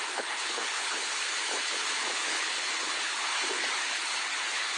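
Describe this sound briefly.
Steady rushing noise of a motor yacht running at speed on open sea: wind and churning wake water.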